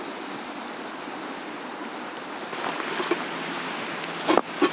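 Kindling fire burning in a portable steel fire pit, a steady rushing hiss with a few small crackles. Near the end come several sharp knocks as wood is set onto the fire.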